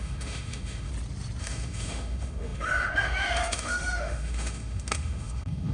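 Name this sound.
rooster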